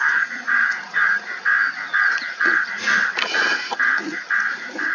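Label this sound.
animal call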